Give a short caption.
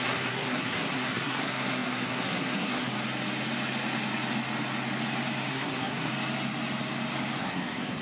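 Diesel engine of an SDLG motor grader running steadily under work.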